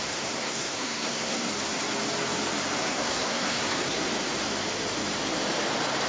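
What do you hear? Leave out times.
Steady rushing outdoor noise, even and unbroken.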